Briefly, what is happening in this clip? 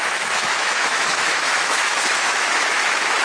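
Audience applauding.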